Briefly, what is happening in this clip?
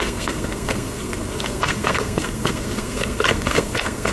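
A deck of tarot cards being shuffled by hand.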